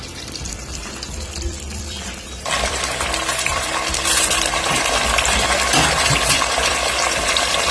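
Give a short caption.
Pot of chicken tikka sizzling in oil.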